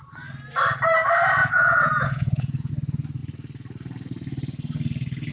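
A rooster crowing once, starting about half a second in and lasting nearly two seconds, over a low steady rumble.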